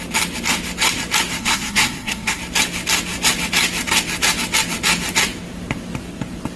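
Lemon peel being grated on a fine zester: quick rhythmic scraping strokes, about four a second, that stop about five seconds in, followed by a few faint ticks.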